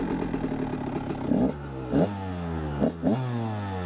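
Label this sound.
dirt bike engine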